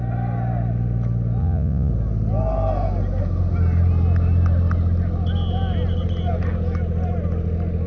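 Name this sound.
engine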